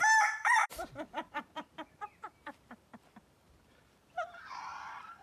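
A man's loud yell of pain as a wax strip is ripped off his leg. It is followed by a rapid run of cackling laughter that fades out over a couple of seconds, then a breathy gasping laugh near the end.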